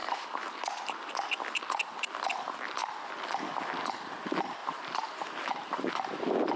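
Highland pony's hooves clip-clopping at a walk on a hard road, a couple of knocks a second. A rushing noise builds near the end.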